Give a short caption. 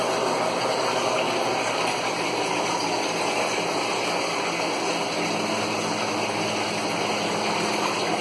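Electrolux LT15F top-loading washing machine running water into its tub: a steady rushing of water with a low hum underneath.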